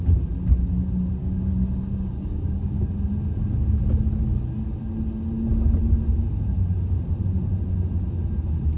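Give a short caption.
Steady low rumble of a road vehicle being driven.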